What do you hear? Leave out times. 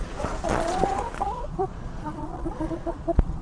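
Domestic hens clucking quietly as they crowd round and peck at a slice of bread held out by hand.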